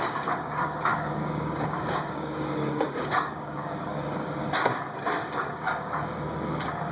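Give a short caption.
Cotton module builder at work: a steady engine and hydraulic drone with frequent clanks and knocks as the tramper carriage travels and tramps the seed cotton.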